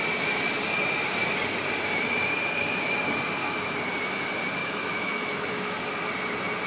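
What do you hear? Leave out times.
Oxy-fuel cutting torch on a CNC gantry cutter burning with a steady gas-jet hiss that carries a high whistling tone.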